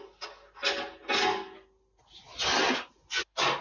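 A socket ratchet working a rusted bolt on an old motorcycle frame, heard as a run of short rasping, scraping bursts of metal on metal with brief gaps between them.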